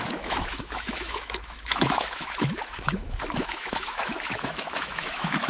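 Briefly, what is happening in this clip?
Small, irregular splashes and gurgles of water close by, from a trout swirling and rising at the surface of a slow forest stream.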